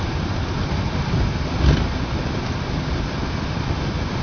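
Car cabin noise while driving slowly over a cobblestone street: a steady low rumble of engine and tyres on the stones, with a single thump about two seconds in.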